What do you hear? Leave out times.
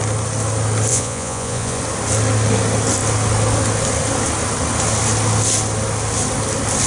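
A low, steady buzz of many honey bees flying around the opened hive boxes, swelling and fading. A few light clicks and rustles come from the wooden boxes being handled.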